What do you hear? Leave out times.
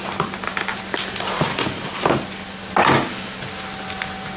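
A cardboard trading-card box being slit open and handled, with the lid lifted and a cased card worked out of its foam insert: scattered light taps and scrapes.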